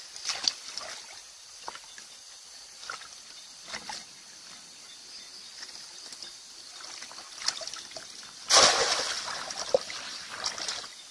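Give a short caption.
Shallow pond water splashing and sloshing as a woven bamboo plunge basket is pushed down and worked through it by hand. It comes in a few separate bursts.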